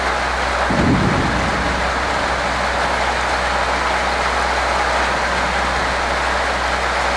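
Steady rain falling on corrugated metal carport roofs and a wet car park, with a brief low rumble about half a second in.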